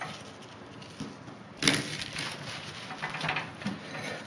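Soft rustling and light taps of fried dough balls being rolled in granulated sugar in a glass bowl, with a slightly louder scrape about one and a half seconds in.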